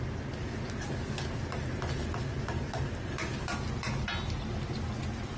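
A spatula stirring chunky chicken curry in a stainless-steel pan: scraping with a run of light clicks and knocks against the pan, the loudest four or five coming in quick succession a little past the middle.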